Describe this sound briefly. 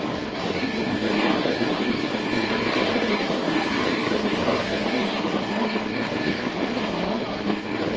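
Airbus A380's four Engine Alliance GP7200 turbofans running at taxi power: a steady loud rumble and hiss with faint high whining tones on top.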